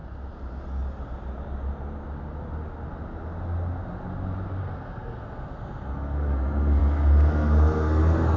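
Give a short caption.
City street traffic at an intersection.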